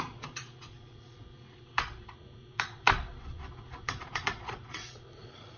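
Irregular light clicks and taps of a small Phillips screwdriver working screws out of a sheet-metal cover plate, with one firmer knock about three seconds in.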